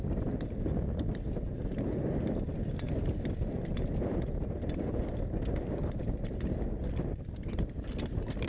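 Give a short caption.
Rushing wind buffeting a speed skater's camera microphone at racing speed, a constant low rumble. Through it comes a fast, irregular run of sharp clacks and scrapes from long-track clap skate blades striking and pushing off the ice with each stride.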